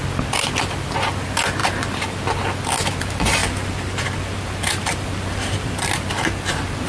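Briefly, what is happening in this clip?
Small craft snips cutting wedges out of scored cardstock: a dozen or so short, sharp snips and clicks in small clusters, with near quiet between them.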